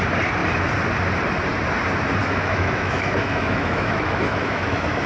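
Freight train of autorack cars rolling steadily past, a continuous rumble and rattle of wheels on the rails with no horn.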